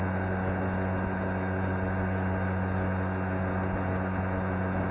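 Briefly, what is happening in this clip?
Small outboard motor running at a steady cruising speed, pushing the boat along.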